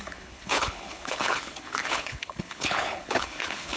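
Footsteps on snow-patched, gritty ground: a run of irregular steps, about two to three a second.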